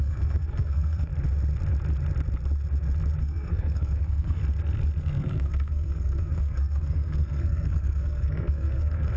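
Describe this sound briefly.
Loud, steady low rumble of wind and road vibration on a handlebar-mounted GoPro as a road bike rolls up a wet road, with a faint hiss of tyres on the wet surface.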